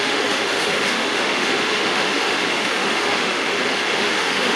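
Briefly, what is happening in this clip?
An electric-hauled freight train passing close by: a long, steady rumble and clatter of its wheels running on the rails, even in loudness throughout.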